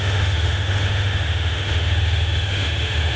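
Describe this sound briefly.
Shunting diesel locomotive's engine running steadily as it moves a string of container flatcars.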